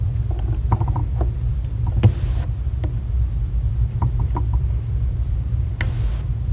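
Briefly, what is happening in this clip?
Surgical instrument handling on a model jaw: scattered faint clicks and ticks from a needle holder and tissue forceps as a suture is passed and pulled through, with a few sharper ticks and brief scrapes, over a steady low hum.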